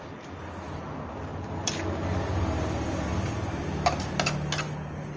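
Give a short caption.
Metal ladle stirring vegetables in a steel wok, clinking and scraping against the pan several times.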